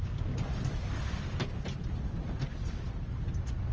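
Steady low rumble of wind and water aboard a twin-outboard center-console boat at sea, with a few sharp knocks and taps from the deck.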